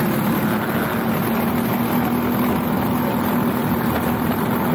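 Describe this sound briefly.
Briggs & Stratton LO206 single-cylinder four-stroke kart engine running hard under race load, heard onboard, its pitch rising and falling slowly as the driver accelerates and lifts. Other karts' engines run close around it.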